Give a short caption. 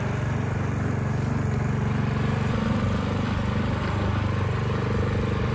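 Predator 212 single-cylinder four-stroke engine running steadily at low speed as it drives the wagon along.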